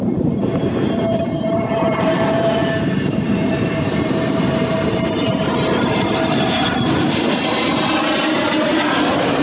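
Airbus A320 jet engines on landing approach, gear down, passing close overhead: a dense rumble with a steady hum, and a high whine that grows louder toward the end as the jet comes nearest.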